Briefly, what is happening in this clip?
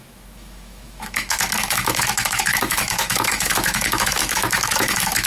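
Alps64 mechanical keyboard with click-modded Salmon Alps switches (White Alps click leaves) in a walnut case being typed on, with crisp clicky keystrokes.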